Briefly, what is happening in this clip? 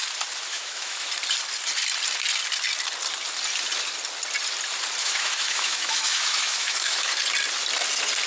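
Aa lava flow advancing.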